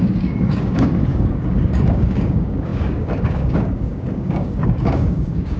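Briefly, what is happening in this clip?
Miniature steam railway train running along its track, heard from an open passenger carriage: a steady rumble of wheels on rail with irregular clicks as the wheels pass over rail joints.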